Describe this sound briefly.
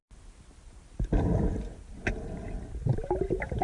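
Water gurgling and sloshing in repeated surges, heard from a camera underwater, with two brief dropouts where the sound cuts out for an instant.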